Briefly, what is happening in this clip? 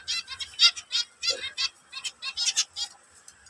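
Several zebra finches calling together: many short honking calls coming in quick clusters with brief gaps between them.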